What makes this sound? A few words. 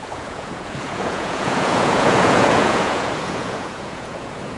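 waves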